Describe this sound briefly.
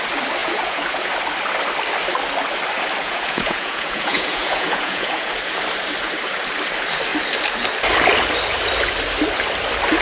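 A small shallow stream running over riffles: a steady rush of flowing water.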